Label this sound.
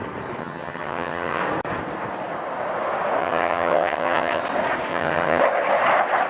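jet aircraft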